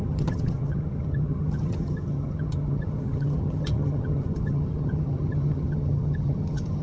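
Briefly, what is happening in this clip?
Car driving off in city traffic.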